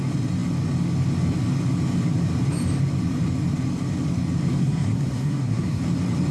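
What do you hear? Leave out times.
Heavy forge-shop machinery running steadily with a low, unchanging drone.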